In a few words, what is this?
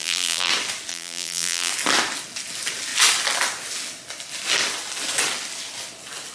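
plastic packaging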